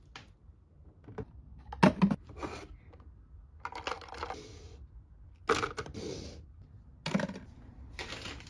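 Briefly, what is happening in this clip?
A series of short, separate handling sounds: plastic tubes and packets crinkling, clicking and being set down.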